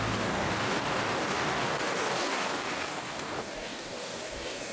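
Shallow mountain stream running over rocks, a steady rush of water that drops lower about three and a half seconds in.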